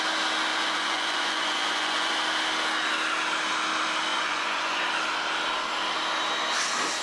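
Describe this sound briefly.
A woodworking power tool's motor running steadily with a high whine.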